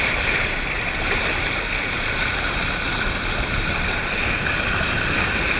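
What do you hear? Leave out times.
Water rushing and gurgling steadily past the hull of a Windrider 17 trimaran under sail.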